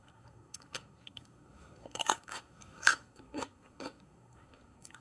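Close-up crunchy chewing of a raw red radish: scattered crisp crunches, thickest about two to three seconds in.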